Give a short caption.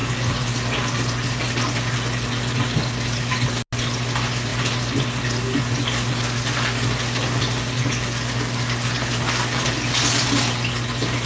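Steady trickle and wash of circulating saltwater aquarium water, over a low, steady hum.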